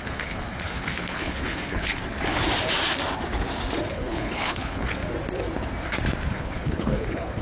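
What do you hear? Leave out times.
Tumbler pigeons cooing.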